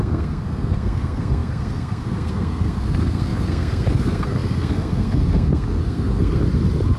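Wind noise on the microphone of a moving motorcycle, over a steady low rumble and the hiss of tyres on a wet road.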